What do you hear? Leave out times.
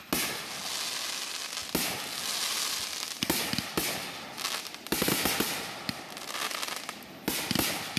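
Aerial fireworks bursting overhead.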